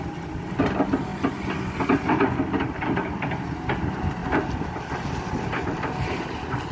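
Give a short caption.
Kato hydraulic crawler excavator's diesel engine running steadily while it digs and places mud. Several bursts of clanking and knocking come from the bucket and boom linkage as it works.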